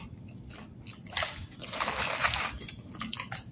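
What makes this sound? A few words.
cookie chewing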